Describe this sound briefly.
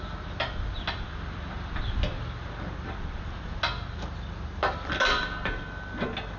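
Adjustable wrench working the fittings of stainless-steel braided propane hoses as they are snugged up at the regulator: about eight sharp metal clinks at uneven intervals, a few ringing briefly.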